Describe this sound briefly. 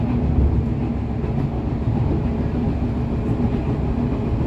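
LEW MXA suburban electric multiple unit heard from inside the passenger car.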